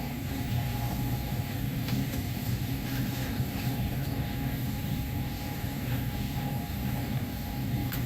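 Steady low background hum with a faint thin steady tone above it, with a single sharp click at the very end.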